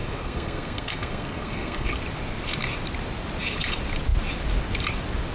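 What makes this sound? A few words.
ambient noise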